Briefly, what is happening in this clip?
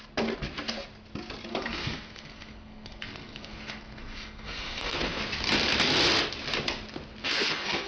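Packing material and a cardboard box being handled: crackling, crumpling and rustling as the wrapping is pulled out, in irregular bursts.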